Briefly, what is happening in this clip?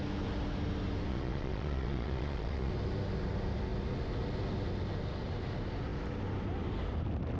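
Steady drone of a skydiving jump plane's engines mixed with loud wind rushing through the open jump door and buffeting the helmet camera's microphone.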